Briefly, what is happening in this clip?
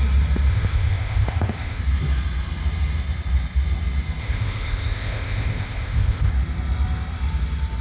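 Car engines running with a heavy low rumble.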